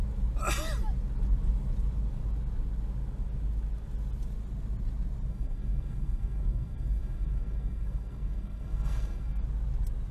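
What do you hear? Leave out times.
Car engine and road noise heard from inside the cabin while driving: a steady low rumble.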